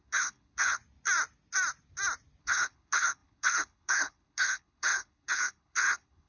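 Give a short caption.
White-breasted waterhen (ruak-ruak) calling.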